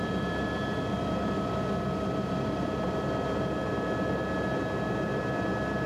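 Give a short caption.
Steady engine and rotor drone of a tour helicopter heard from inside the cabin, with a few constant whining tones over the rumble.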